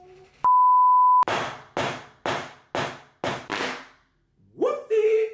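A loud, steady, single-pitched censor bleep lasting under a second, followed by a run of six sharp smacks about half a second apart, each with a short fading tail.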